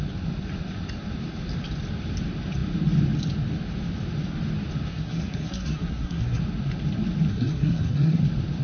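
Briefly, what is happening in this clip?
Steady low rumble of distant road traffic, swelling and easing, with a few faint clicks over it.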